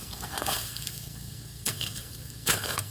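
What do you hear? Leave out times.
A metal hoe chopping into damp, root-filled soil: about six sharp strikes at uneven intervals, with smaller knocks between them.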